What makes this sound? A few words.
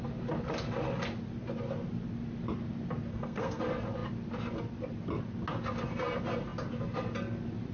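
cookie handling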